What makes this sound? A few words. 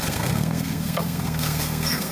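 pickup truck engine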